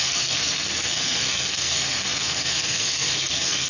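Floured fish fillets shallow-frying in hot oil in a frying pan: a steady, even sizzle.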